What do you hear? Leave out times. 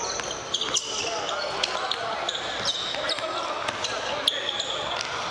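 Live indoor basketball game sound: a ball dribbling on a hardwood court, with short high sneaker squeaks several times and indistinct voices echoing through the gym.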